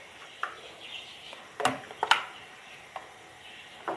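A quiet kitchen with a few short, sharp clicks and ticks at irregular intervals, the loudest pair about two seconds in, and faint bird chirping in the background.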